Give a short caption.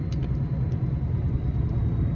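Cabover semi truck's turbo diesel heard from inside the cab. The engine note and a high turbo whistle climb together.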